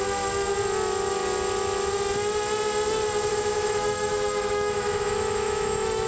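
Mini FPV quadcopter's Emax MT1806 brushless motors spinning 5x3 propellers in flight: a steady multi-pitched whine whose tones waver and drift slowly as the throttle changes, with wind rumble on the microphone.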